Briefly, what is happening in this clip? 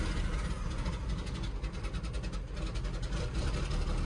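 A GMC truck's engine being cranked by the starter, with a steady high tone sounding during cranking.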